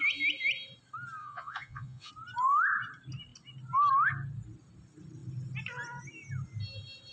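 Indian ringneck parakeets calling: a quick run of five short rising chirps at the start, then two loud upward-sliding whistles a little over a second apart, followed by a few softer chirps, over a low steady hum.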